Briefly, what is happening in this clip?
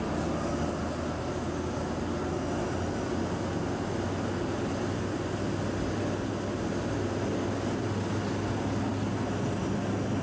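Diesel engine of a MÁV M43 diesel-hydraulic shunting locomotive running steadily while under way, heard from inside the cab.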